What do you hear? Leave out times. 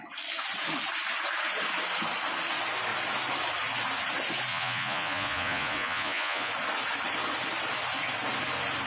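Water jetting from a submersible pond pump's 3/4-inch outlet pipe and splashing onto rocks and into the pond.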